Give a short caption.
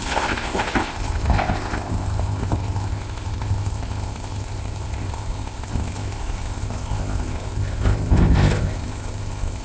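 Diesel engines of a Volvo EW145B wheeled excavator and a farm tractor running steadily.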